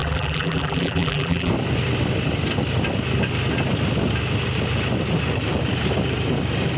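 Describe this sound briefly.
John Deere 5036D tractor's three-cylinder diesel engine running steadily on the move, heard from the driver's seat while towing a thresher.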